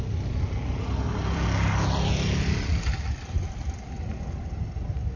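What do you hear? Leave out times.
A vehicle passing close by.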